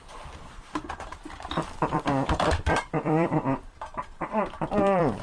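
A whining, voice-like call in several wavering phrases, the last sliding down in pitch. It is preceded by a few light clicks.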